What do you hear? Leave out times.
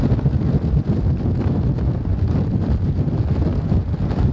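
Heavy wind buffeting the action camera's microphone at road speed on a moving motorbike: a loud, fluttering low rumble that masks any engine or tyre sound.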